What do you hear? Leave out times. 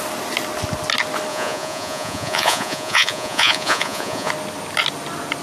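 Six sharp, irregular clicks and clacks from the handling of a handheld camera and its shutter.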